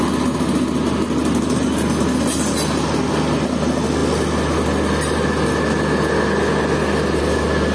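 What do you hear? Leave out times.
Indian Railways Garib Rath express with older ICF coaches, hauled by an electric locomotive, rolling steadily past along the platform. A continuous rumble of wheels on the track.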